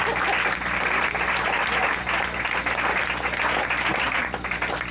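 Audience applauding: many hands clapping in a dense run that thins a little near the end.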